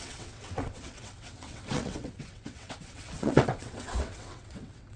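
Handling noises: a few knocks and thumps, the loudest about three and a half seconds in, as the heavy smoke purifier unit is lifted out of its box and set down on a table.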